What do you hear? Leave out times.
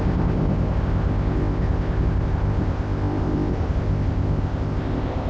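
Steady low rumble of a car driving at city speed, with road noise and wind noise on the microphone.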